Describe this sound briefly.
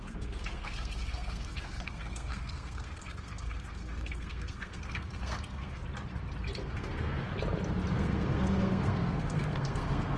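Engine oil running from the oil filter mount into a handheld drain pan as the oil filter is removed.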